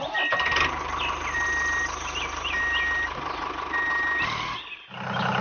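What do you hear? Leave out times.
Tractor engine running steadily in long stretches that stop and start again.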